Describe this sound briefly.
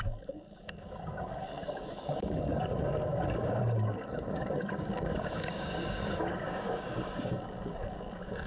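Underwater scuba breathing through a demand regulator.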